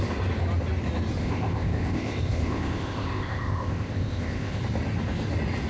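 Union Pacific double-stack intermodal train's container well cars passing at speed: a loud, steady rumble of steel wheels rolling on the rails.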